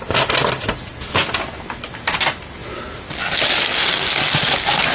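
Clear plastic packing wrap being pulled from a cardboard box: a few scattered crackles at first, then dense, continuous crinkling and rustling from about three seconds in.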